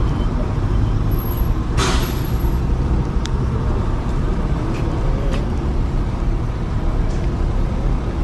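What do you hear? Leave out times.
Steady low rumble of road traffic.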